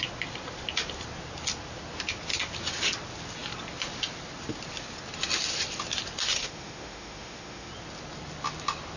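Scattered light clicks, taps and rustles of hands handling small paper stickers and a roll of adhesive tape on a paper layout, with a sharper snap about six seconds in.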